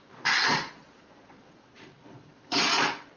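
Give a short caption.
F-style bar clamps being set one after another on a wooden clamping board.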